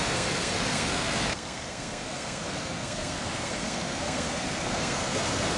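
Floodwater rushing through a dam spillway and sluice outlet: a steady rushing noise that drops a little and turns duller about one and a half seconds in.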